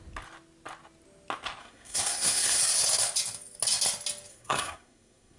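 Small metal charms and pebbles clinking and rattling together in a tray as a hand rummages through them: scattered clicks, with a dense shaking rattle about one and a half seconds in lasting a little over a second, and another sharp clink near the end.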